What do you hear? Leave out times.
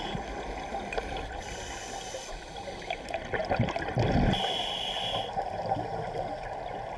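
Scuba diver breathing through a regulator underwater.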